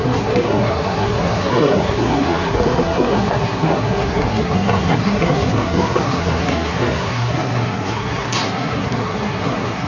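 Station escalator machinery and station ambience: a steady, even mechanical rumble with a constant low hum.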